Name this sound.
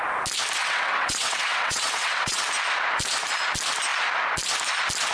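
rifle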